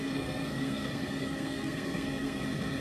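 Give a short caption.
Pet grooming stand dryer running, blowing air through its hose onto a small dog's coat: a steady electric blower with a constant low hum and a higher whine over the rush of air.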